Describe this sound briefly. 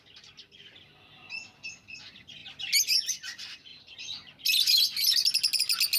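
Rosy-faced lovebirds chirping and chattering.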